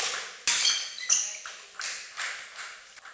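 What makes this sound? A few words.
table tennis ball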